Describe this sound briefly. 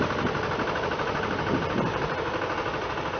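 Farm tractor engine running steadily under load with an even rapid beat as it pulls a turning plow through the soil.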